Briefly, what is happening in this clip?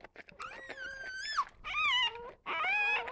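Newborn goldendoodle-cross puppy squealing: about four high, wavering cries.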